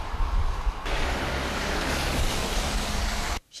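Strong wind buffeting the camera microphone: a heavy low rumble under a rushing hiss that grows brighter about a second in, cutting off suddenly near the end.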